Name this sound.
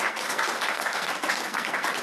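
applause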